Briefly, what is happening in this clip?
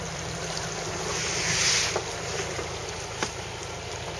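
Wind and sea noise on a sailing yacht's deck, a steady rushing with wind on the microphone.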